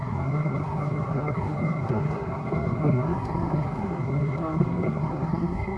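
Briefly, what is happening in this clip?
FABTEC SK 4016 electric tapping machine running steadily as its tap cuts an M14×2 thread into a steel bushing.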